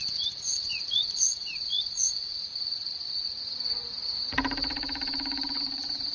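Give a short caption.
Steady, high chirring of crickets in a meadow, with scattered short bird chirps and a few other brief animal calls and a click over it.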